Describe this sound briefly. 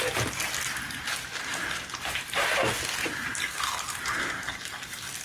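Eating sounds from boiled chicken being pulled apart and chewed by hand in disposable plastic gloves, with the gloves crinkling.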